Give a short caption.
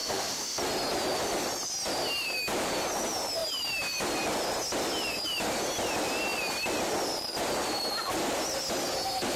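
Fireworks going off, loud: a dense, continuous crackle of bangs and pops with many high whistles that glide down in pitch.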